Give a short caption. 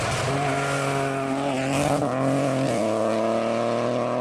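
Peugeot 208 Rally4 rally car's turbocharged three-cylinder engine revving hard at full throttle, its pitch climbing through each gear and dropping back at every shift, as the car accelerates past on several runs.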